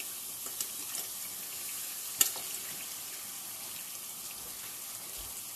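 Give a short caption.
Seasoned sauce sizzling steadily in a large stainless steel pot.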